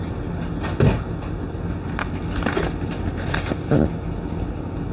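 Handling noise from a cardboard camera box being turned over in the hands: a sharp knock about a second in, then a small click, soft rubs and a double thump near the end, over a steady low background hum.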